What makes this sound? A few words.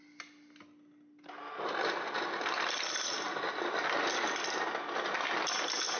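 ice dispenser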